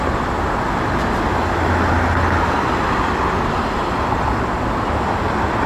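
Steady road traffic: cars passing on a multi-lane road, a constant hiss of tyres and engines that swells a little as vehicles pass about one and a half to two and a half seconds in.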